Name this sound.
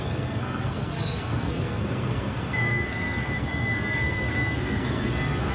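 street traffic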